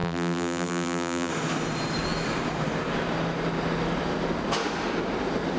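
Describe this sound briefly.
Westinghouse R68 subway train pulling out of the station and running away along the track, a steady loud rumble of wheels on rail.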